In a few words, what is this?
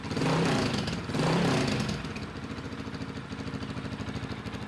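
motorcycle engine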